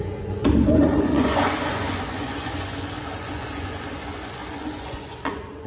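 Commercial toilet with a chrome flushometer valve flushing: a sudden loud rush of water about half a second in that eases off over several seconds, then a sharp click near the end.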